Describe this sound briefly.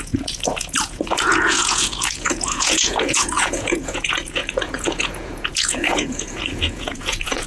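Close-miked chewing and biting of roast chicken.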